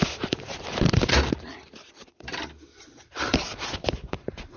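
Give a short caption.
Handling noise in a small room.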